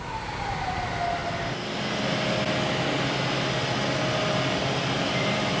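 Machine-shop floor noise: a steady hum and hiss of running machinery with a couple of held tones, growing louder about one and a half seconds in. Early on, a single whine slides down in pitch.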